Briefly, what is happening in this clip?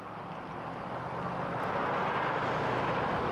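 Vehicle noise.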